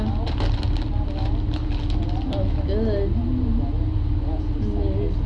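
Low, half-voiced talking over a steady, loud low rumble and hum, with a few short crackles near the start.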